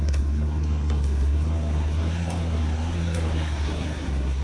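80 Series Toyota Land Cruiser driving on a rough dirt track, heard from inside the cabin: a steady low drone from the engine and drivetrain, with a few short knocks and rattles.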